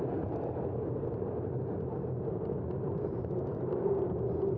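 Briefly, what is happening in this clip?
Steady rolling noise of a bicycle ridden along a city street: tyres on pavement, with motor traffic in the background.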